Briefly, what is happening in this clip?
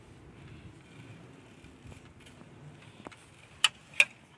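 Handling noise from working a fiber drop cable at a plastic terminal box: scattered sharp clicks and taps.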